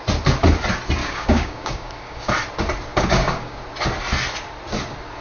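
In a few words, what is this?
cat scratching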